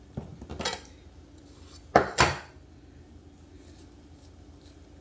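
Knocks and clatter of ripe plantains and their peels being handled on a kitchen countertop during peeling: two light knocks about half a second and a second in, then two louder ones close together a little after two seconds.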